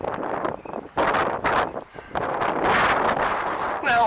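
Wind buffeting the microphone in gusts, strongest after about a second and again through the second half.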